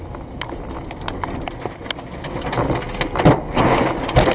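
Rain and wind-blown debris pelting a car during a tornado, heard from inside the car: many sharp hits on the body and windshield over a rushing wind that grows much louder about two and a half seconds in as the tornado reaches the car.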